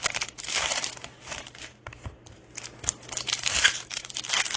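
Foil wrapper of a Bowman baseball card pack crinkling and rustling in the hands in uneven bursts, with a quieter moment about one and a half seconds in.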